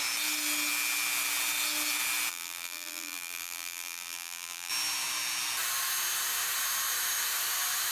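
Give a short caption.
Dremel 3000 rotary tool spinning at high speed with a small bit, drilling toe holes into a tupelo-wood bird carving. Its steady high whine jumps to a new pitch a few times.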